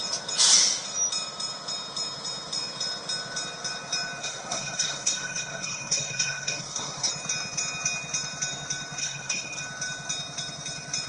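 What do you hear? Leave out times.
The diesel prime movers of a GE 44-ton diesel-electric locomotive running with a steady pulsing beat as it moves slowly out of its shed.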